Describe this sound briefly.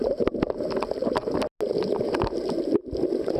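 Muffled underwater sound picked up by a camera held below the surface.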